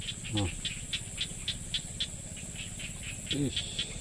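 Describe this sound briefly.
Insects calling outdoors.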